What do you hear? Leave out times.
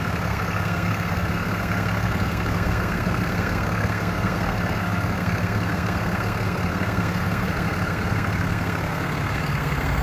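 Ram flatbed tow truck's engine idling steadily.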